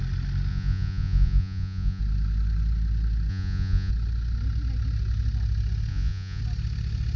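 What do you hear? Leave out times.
Land Rover Defender engines pulling at low speed through deep snow, with a steady low engine note.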